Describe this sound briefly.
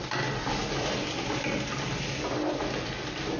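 Diced carrots and other vegetables frying in oil in an enamel pot over a turned-up gas flame, sizzling steadily as they are stirred with a wooden spoon, with occasional knocks and scrapes of the spoon against the pot.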